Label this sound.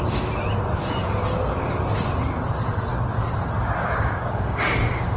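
insect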